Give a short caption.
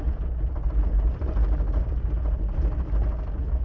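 Steady low rumble of a vehicle driving on a gravel dirt road, heard from inside the cab: engine drone mixed with tyre and road noise.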